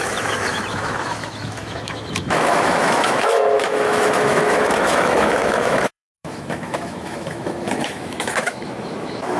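Skateboard wheels rolling on pavement with sharp clacks of the board popping and landing. A louder scrape with a short tone in it comes about three seconds in, and the sound cuts out for a moment about five and a half seconds in before the rolling and clacks go on.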